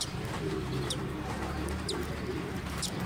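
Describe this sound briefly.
Fingernail picking and cracking pieces off a hatching budgie egg's shell.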